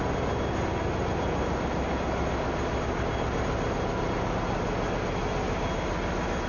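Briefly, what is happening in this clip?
Loud, steady machinery noise of a container ship's engine room, dominated by the diesel generator engines running, with a few thin, steady high whines over it.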